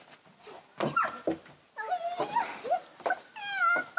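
Several sharp knocks of hanging cardboard boxes being struck, the loudest about a second in. Between them come high, falling whining cries, the clearest one near the end.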